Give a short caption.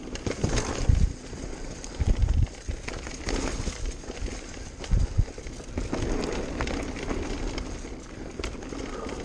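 Mountain bike riding fast down a dirt trail covered in dry leaves: tyres crackling over leaves and twigs, the bike rattling.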